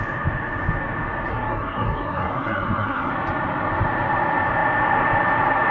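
Lockheed Martin F-22 Raptor's twin Pratt & Whitney F119 turbofans whining at taxi power over a low rumble as the jet rolls toward the camera, growing slowly louder.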